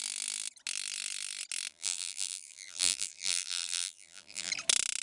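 Orange mallet striking the top of a wooden box to seat its glued blind dovetail joints, a run of rapid knocks in several short stretches with brief pauses between them.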